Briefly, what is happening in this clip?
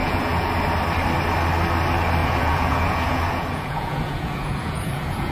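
Geiger HPD20 electric motor and propeller of an Aeros ANT nanotrike running in flight, a steady low hum with the rush of airflow.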